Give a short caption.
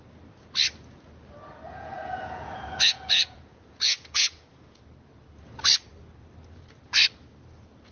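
Rufous-bellied thrush giving short, sharp call notes, about twenty of them, irregularly spaced and often in quick pairs.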